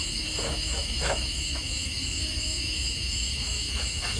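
A chorus of night insects, crickets, chirring steadily in several high pitches with a faint pulsing, and a couple of faint clicks in between.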